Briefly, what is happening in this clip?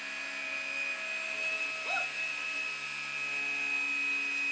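Upright bagless vacuum cleaner running steadily with a high motor whine as it is pushed over the floor, with a couple of faint clicks.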